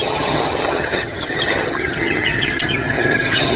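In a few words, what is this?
rooster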